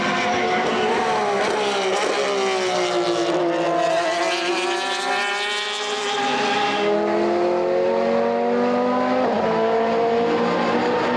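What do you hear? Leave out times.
Porsche 911 RSR GTE race car's naturally aspirated flat-six engine at high revs on track. It climbs steeply through the gears, dropping in pitch abruptly at each upshift, with the pitch falling away as the car passes by.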